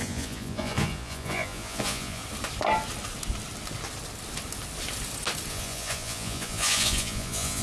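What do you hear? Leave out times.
Food sizzling and crackling in a hot pan while being stirred, with a few sharp knocks of the utensil against the pan.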